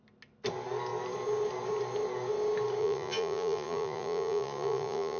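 Electric kitchen mixer with a dough blade switched on suddenly about half a second in, then running steadily as it kneads bread dough. A few faint clicks come before it starts, and there is one sharp click about three seconds in.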